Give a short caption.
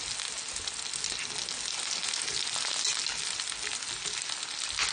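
Eggs frying in a nonstick pan: a steady sizzle that slowly grows quieter.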